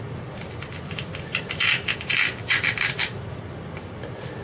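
Small flat-head screwdriver tip clicking and scraping against a plastic controller case while trying to reach a tiny bind button that does not line up with its access hole. A quick run of sharp clicks and scratches starts about half a second in and stops a little after three seconds, loudest in the middle.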